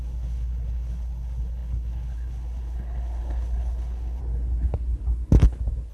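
Steady low rumble of a moving vehicle heard from inside, with a couple of loud knocks about five and a half seconds in.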